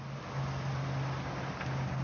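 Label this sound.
ATV engine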